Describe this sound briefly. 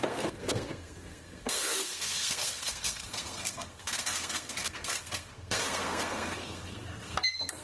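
A run of kitchen sounds.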